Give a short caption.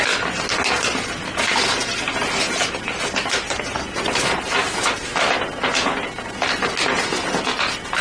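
Origami paper rustling and crinkling in the hands as its creases are pressed and reversed: a quiet, irregular string of small paper crackles.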